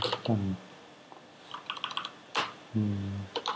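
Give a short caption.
Typing on a computer keyboard: irregular runs of keystroke clicks as code is entered, with short spoken words between them.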